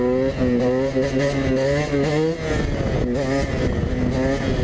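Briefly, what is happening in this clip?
KTM EXC 125 two-stroke dirt bike engine revving up and down while riding a wheelie.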